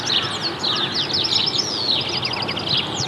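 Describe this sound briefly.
Small birds chirping.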